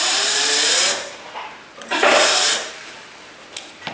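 Cordless drill-driver running in two short bursts, about a second each, driving screws to fix a wall socket. The motor's pitch rises as it speeds up in the first burst, and the second burst, a little after two seconds in, is louder.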